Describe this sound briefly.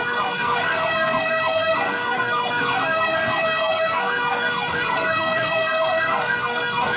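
Fire truck sirens sounding together and without pause: a two-tone siren switching back and forth between a high note and a low note.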